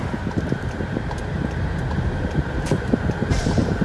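Car driving in city traffic, heard from inside the cabin: a steady low road and engine rumble, with a couple of faint clicks near the end.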